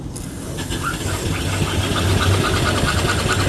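A 3-inch-bore, 4-inch-stroke reproduction 1880s-style steam engine on a vertical boiler takes steam. A hiss comes in suddenly under half a second in. Then the engine picks up a quick, even mechanical beat that grows louder as it runs up to speed.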